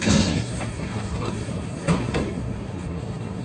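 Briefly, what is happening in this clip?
Steady low rumble of a busy commercial kitchen, with scattered clinks and knocks as a wire-mesh spider strainer tips freshly fried karaage chicken onto a ceramic platter.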